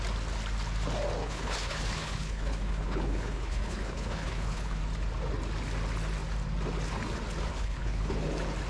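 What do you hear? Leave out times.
Boat's engine running steadily under way, a low hum under water rushing along the hull, with wind buffeting the microphone.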